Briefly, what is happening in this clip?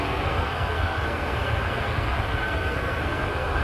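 Jet airliner engines running.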